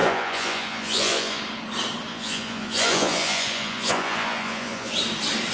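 R/C monster truck running hard over ramps: its motor revs in short repeated bursts, with sharp knocks as the truck lands and tumbles on the concrete floor.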